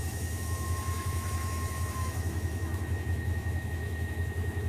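GE diesel-electric locomotive 4023 running at a standstill beside the platform, a loud steady low engine rumble with a faint thin whine above it.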